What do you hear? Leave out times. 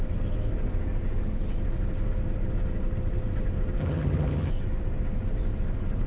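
Claas Lexion 670 combine harvester running steadily: an even, deep engine rumble with a constant whine from the machinery above it.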